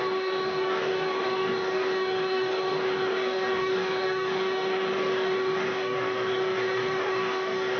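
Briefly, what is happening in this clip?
A Ridgid WD1450 wet/dry shop vacuum runs steadily with a constant whine while its floor nozzle sucks over carpet.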